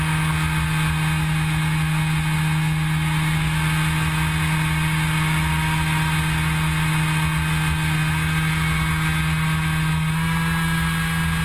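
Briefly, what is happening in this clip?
Motor and propeller of an EPP foam FPV model plane, heard from the GoPro mounted on it, running as a steady droning hum with wind rushing past.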